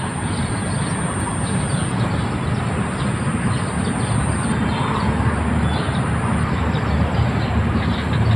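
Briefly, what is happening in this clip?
Steady traffic rumble from vehicles on the elevated toll road overhead.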